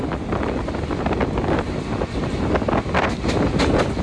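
Wind buffeting the microphone at the open door of a fast-moving passenger train, over the steady rumble of the running train, with irregular knocks and clatter that thicken around two and a half to three and a half seconds in.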